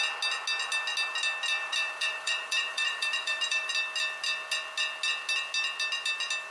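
Dutch railway level-crossing warning bell ringing rapidly, about four strikes a second, while the barriers lift after the train has passed. It stops about six seconds in.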